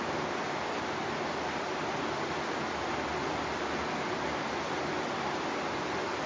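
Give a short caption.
Steady, even hiss of rain falling.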